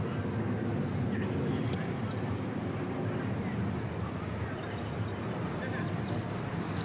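Steady downtown street ambience: traffic hum mixed with the indistinct voices of people in an outdoor plaza.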